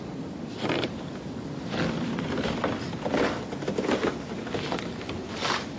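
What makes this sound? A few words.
footsteps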